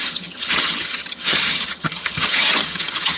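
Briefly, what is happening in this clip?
Dry leaf litter and twigs crackling and crunching under footsteps as a person gets up, walks a few steps and kneels down again.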